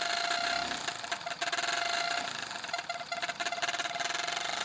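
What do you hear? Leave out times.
Motorcycle engine idling with its exhaust blowing through a plastic toy trumpet fitted over the silencer outlet, giving a steady horn-like tone over the rapid exhaust pulses. The tone weakens and comes back a few times.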